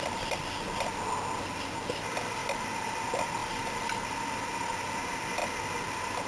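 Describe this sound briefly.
Scattered light clicks and taps from fishing tackle being handled in a kayak as a fish is brought alongside, over a steady hiss with a faint steady tone.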